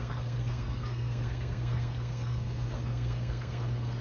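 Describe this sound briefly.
Heavy rain falling steadily, with many separate drop hits, over a steady low hum.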